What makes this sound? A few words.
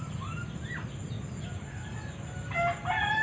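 rooster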